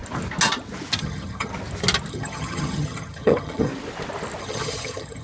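Wind and water sounds aboard a small fishing boat at sea, broken by a few sharp knocks, the loudest about three and a half seconds in.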